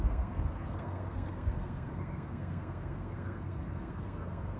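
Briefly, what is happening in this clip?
Wind rumbling on the microphone outdoors, with a few faint clusters of high bird chirps.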